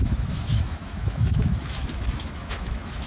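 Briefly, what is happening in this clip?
Footsteps of cleats striking artificial turf during quick agility footwork.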